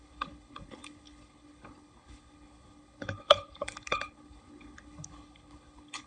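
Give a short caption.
Boiled cassava pieces and cooking liquid ladled into a glass blender jar: scattered drips and soft wet plops.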